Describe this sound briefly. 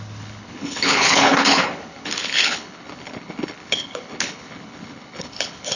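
Kitchenware being handled: dishes and utensils clink and knock.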